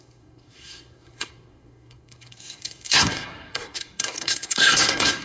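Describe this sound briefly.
Pieces of clear sheet glass clinking and breaking as they are handled and snapped by hand.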